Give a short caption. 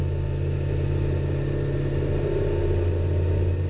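Mariner FourStroke outboard motor running steadily at speed on a planing boat, with the rush of water from the wake.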